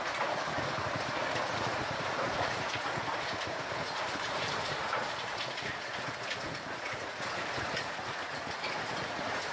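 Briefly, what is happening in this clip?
Hailstorm: hailstones and heavy rain falling together, a dense, steady hiss full of fine clicks from stones striking.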